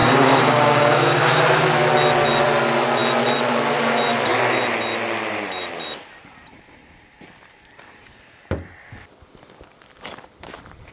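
A quadcopter drone's propellers whirring as it comes in to land close by, while a high beep repeats about once a second. The pitch drops as the motors spin down, and they stop about six seconds in. Only faint footsteps and small knocks follow.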